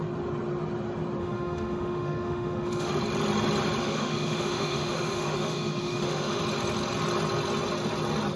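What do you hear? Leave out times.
Wood lathe running with a steady hum while a hand-held turning tool cuts a spinning wooden blank: a hissing, rasping scrape of wood being cut.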